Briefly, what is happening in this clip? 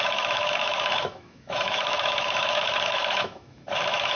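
Industrial sewing machine stitching a net-style picot edge.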